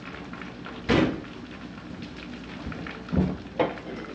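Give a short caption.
A foil-lined metal baking sheet being taken out of the oven and carried over: about half a dozen sharp metal clanks and knocks.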